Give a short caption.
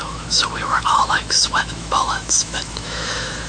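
A woman whispering softly throughout, with sharp hissing consonants, over a faint steady low hum.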